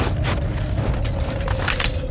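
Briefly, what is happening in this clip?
Footsteps and scrapes over a heap of broken robot bodies: irregular shuffling, rustles and metallic clicks.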